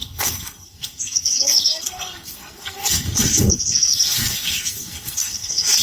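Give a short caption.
Small birds chirping several times in short, falling high calls, over rustling and a few sharp snaps as corn leaves and husks are handled.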